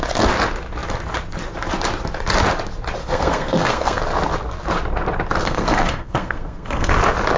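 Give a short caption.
Red plastic mailer bag crinkling and rustling as it is opened and handled.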